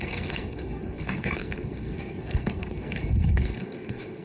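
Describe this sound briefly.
Metal spoon mashing cream cheese into a mayo-coated shrimp mixture.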